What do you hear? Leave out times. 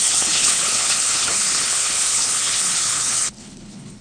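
Coconut milk squeezed from grated coconut sizzling loudly as it hits a hot stainless steel pan.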